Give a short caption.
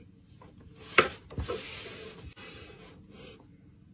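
Paper pages of a bound journal rustling and rubbing as they are turned and pressed flat by hand.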